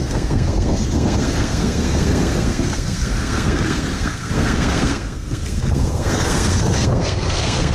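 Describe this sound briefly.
Wind buffeting the microphone of a pole-held action camera while snowboarding downhill, a steady low rumble.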